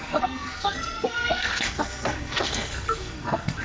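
Índio Gigante chickens clucking: a drawn-out pitched call, then a quick run of short, sharp clucks from about halfway through.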